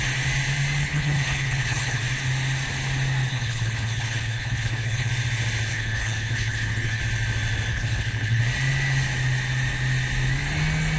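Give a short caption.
Outboard engine of a rigid inflatable boat running under way.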